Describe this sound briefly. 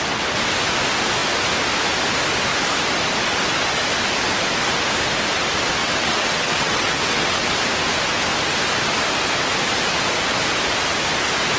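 Loud, steady hiss of static with no other sound standing out.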